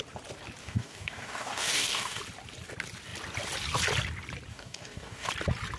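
Someone wading through shallow water, with two sloshing swells about two seconds apart, and three short sharp knocks, the loudest about a second in and near the end.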